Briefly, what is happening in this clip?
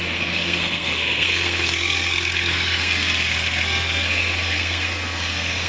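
TAFE 5450 DI tractor's diesel engine running steadily under load while pulling a rotary tiller through wet paddy mud, with a deep steady hum.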